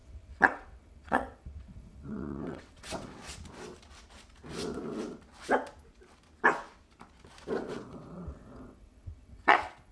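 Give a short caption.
Shih Tzu puppy barking at its own reflection in a mirror.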